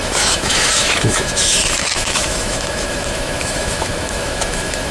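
Light rustling and soft clicks of a cardboard box and paper card being handled as the box flap is opened and a card is pulled out, with a slightly louder rustle about two seconds in.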